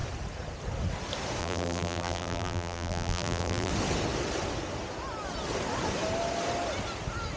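Small waves breaking and washing up the sand at the shoreline, with wind buffeting the microphone.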